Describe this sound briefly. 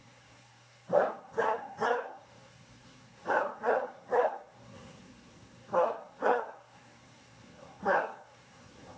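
English bulldog barking, single barks and quick runs of two or three.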